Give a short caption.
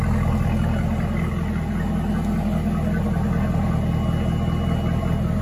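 The supercharged 6.2-litre LT4 V8 of a 2019 Chevrolet Camaro ZL1 idling, heard at its quad exhaust tips: a steady low note with no revving.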